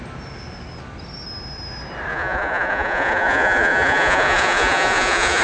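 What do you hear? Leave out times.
A dog gives one short whine that falls in pitch.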